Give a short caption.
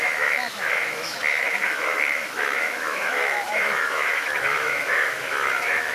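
Breeding chorus of many Indian bullfrogs, males turned bright yellow, calling in a flooded field: a dense, continuous mass of overlapping pulsing calls with no pause.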